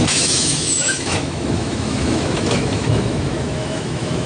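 City bus running, heard from inside: a steady low rumble of engine and road, with a loud hiss lasting about a second near the start.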